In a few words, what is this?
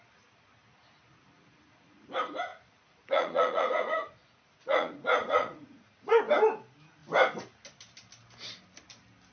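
dog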